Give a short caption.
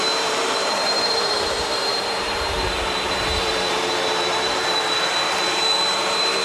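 Bissell CleanView Swivel Pet upright vacuum running steadily while vacuuming, a constant rushing noise with a high whine that wavers slightly in pitch. Occasional low thumps come through as it is moved.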